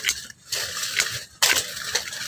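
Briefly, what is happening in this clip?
Hand pruning shears snipping durian twigs and small branches.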